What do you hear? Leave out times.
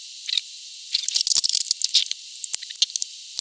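Sharp clicks and snips from side cutters trimming component leads on a circuit board, with the clatter of the board being handled in its holder.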